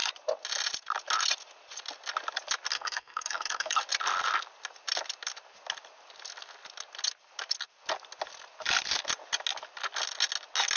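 Light metallic clicks and short scrapes of a steel cutter and multifix quick-change tool holder being handled and seated on a mini lathe's tool post, with a cluster of sharper clicks near the end.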